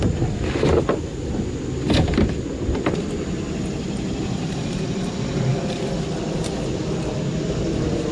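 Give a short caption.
Plastic kayak hull knocking against logs as someone climbs out onto a logjam: a run of loud knocks.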